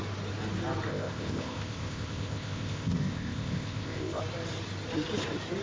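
Steady low hum of aquarium equipment such as air pumps and filters, with faint indistinct voices in the background.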